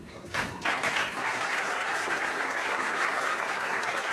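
Audience applauding: a few separate claps, then from about a second in a dense, steady applause.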